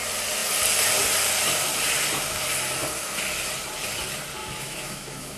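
Chopped tomatoes sizzling in hot oil with mustard seeds and garlic, stirred with a wooden spatula; the sizzle starts loud as the wet tomatoes hit the oil and dies down gradually.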